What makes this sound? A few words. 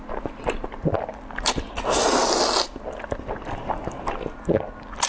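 eating noodles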